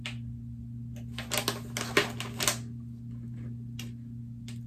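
Scissors snipping open a paper packaging pouch: a series of short crisp cuts and rustles, most bunched between about one and three seconds in, with a low steady hum underneath.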